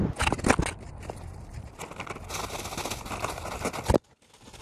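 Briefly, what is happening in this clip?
Dry fallen leaves crackling and rustling as they are scooped up by hand and raked, with the rake scraping over the asphalt court.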